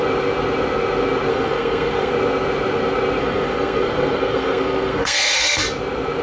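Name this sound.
mist nozzle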